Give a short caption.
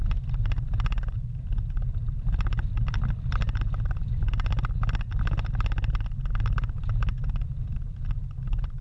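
Vehicle driving over a rough dirt road, heard from inside the cab: a steady low rumble of engine and tyres, with frequent rattles and knocks as it rides over the bumps and stones.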